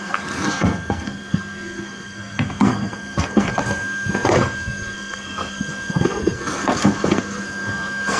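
Cardboard shipping box being opened by hand: flaps folded back and handled, with scattered knocks and rustling of cardboard and paper, the sharpest knocks about two and a half and four seconds in.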